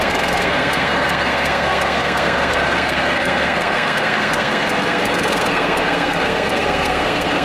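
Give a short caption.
Heavy diesel truck engines running close by, a loud steady drone.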